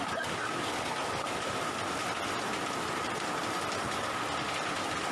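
Hailstorm with heavy rain: a steady dense rush of falling water and ice, with many sharp ticks of hailstones striking, and a steady high tone running through it.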